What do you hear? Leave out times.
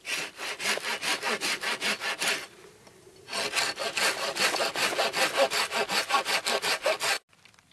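A hand saw cutting into a pine log in quick rasping strokes.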